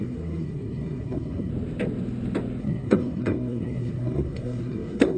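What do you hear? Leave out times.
Party boat's engine running with a steady low hum.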